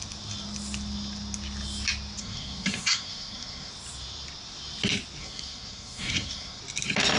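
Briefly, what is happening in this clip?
A metal pry tool scraping and clicking against a ZTE MF910 pocket modem's plastic housing and battery edge as the battery is levered out. Scattered sharp clicks and short scrapes.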